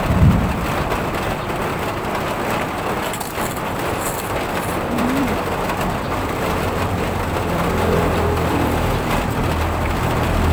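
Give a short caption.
Doves cooing over a steady background hiss.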